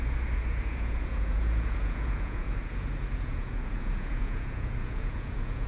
Newton Abbot by war memorial